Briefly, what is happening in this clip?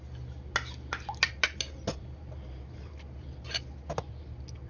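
Metal spoon clinking against a ceramic bowl.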